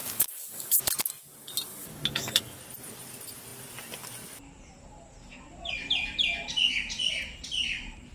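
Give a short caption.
A few sharp metal clicks and light knocks as steering-head parts are handled.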